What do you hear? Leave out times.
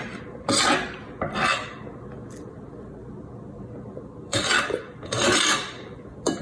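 Metal spoon and fork scraping and clinking against a ceramic plate while scooping fried rice: a string of about ten short scrapes.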